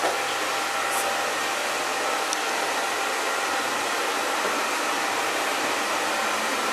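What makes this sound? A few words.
rushing noise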